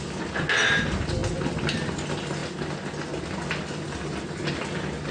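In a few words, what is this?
cooking pot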